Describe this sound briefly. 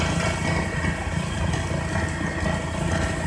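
Large self-propelled rotary snow blower running under load while throwing snow.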